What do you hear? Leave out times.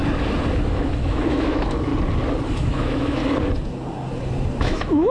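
Wind rushing over a handlebar-mounted camera microphone while a mountain bike's knobby tyres roll fast on hard-packed dirt, a steady rumbling hiss.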